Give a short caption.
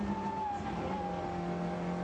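Rally car's engine at high revs, heard from inside the cabin, holding a steady note.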